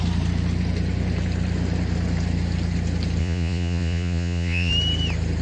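Toyota Land Cruiser 80-series engine idling steadily, not under load. A short whistle rises and falls about five seconds in.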